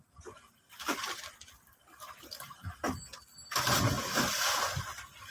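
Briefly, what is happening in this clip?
A scuba diver dropping into the sea from the side of a boat.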